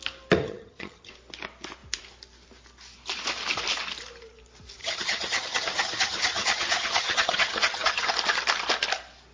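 Rubbing alcohol and aloe vera gel sloshing in a plastic bottle as it is shaken hard to mix them into hand sanitizer. The shaking is a fast, even rhythm lasting about four seconds from around the middle, with a shorter burst just before it. Light clicks and knocks of the bottle and jug being handled come first.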